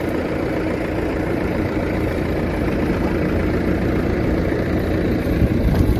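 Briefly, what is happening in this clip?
Iseki tractor's diesel engine running steadily while it tows a sugarcane truck stuck in mud.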